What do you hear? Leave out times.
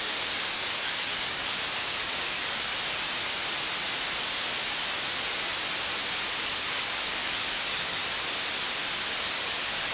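Loud, even static hiss like white noise, unchanging, with no engine note, knock or other sound standing out.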